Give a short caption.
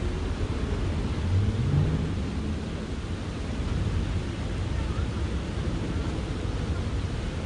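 Water cascading down a stone fountain wall: a steady rushing hiss over a low rumble.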